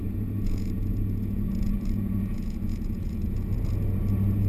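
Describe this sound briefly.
Whipple-supercharged V8 of a modified Ford SVT Lightning pickup, heard from inside the cab, running at low speed with a steady low hum.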